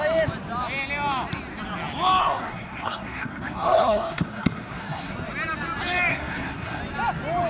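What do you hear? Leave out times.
Players and onlookers shouting short, wordless calls over crowd chatter during a football match, with a few sharp knocks of the ball being kicked.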